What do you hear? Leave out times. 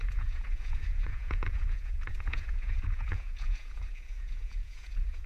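Wind rumbling on the microphone, with irregular sharp knocks and rattles from a mountain bike riding over rough trail.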